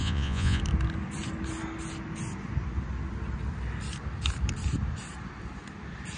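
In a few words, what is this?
spray paint can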